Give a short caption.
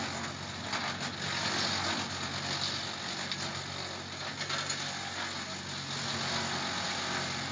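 Tractor-driven Hasatsan DP 700 wood chipper running over the tractor engine's steady drone.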